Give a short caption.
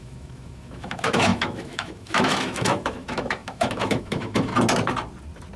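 Intermittent clinks, scrapes and knocks of a gas water heater burner assembly being handled and fitted back in, its gas tube and thermocouple fed up to the gas control valve and the gas tube nut set by hand.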